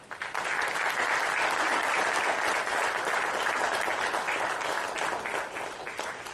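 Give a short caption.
Audience applauding.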